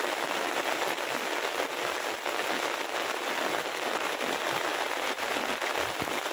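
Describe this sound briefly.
Heavy rain falling steadily, a dense hiss of drops.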